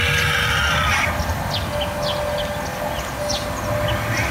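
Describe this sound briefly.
Hydraulic pump and motors of a radio-controlled CAT 336 excavator model whining under load as the boom lifts and the upper body swings.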